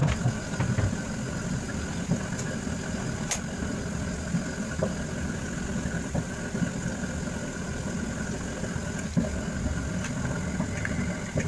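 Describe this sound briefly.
A steady low mechanical hum, like a small motor running.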